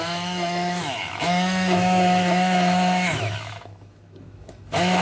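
Hand blender motor whining as it purées peeled tomatoes in its beaker, run in bursts. It sags briefly about a second in, runs on, then winds down with a falling pitch and stops a little past halfway, and starts up again near the end.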